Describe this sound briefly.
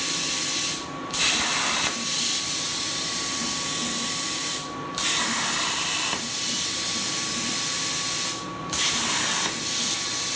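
CNC plasma cutter torch cutting sheet steel: a loud, steady hiss of the arc and its air.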